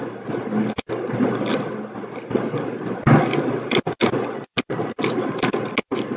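Plastic 3x3 Rubik's cube being turned fast by hand: an irregular run of small clicks and clacks from the layers, with a louder clack about three seconds in.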